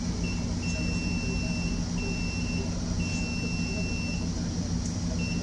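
Multimeter continuity beeper giving a string of steady high-pitched beeps, most about a second long, as the probes touch capacitors on an iPad logic board. The beep signals a very low reading, near zero across the capacitor. A steady low hum runs underneath.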